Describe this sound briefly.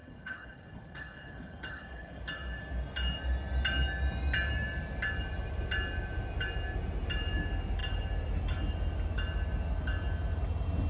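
A train rumbling.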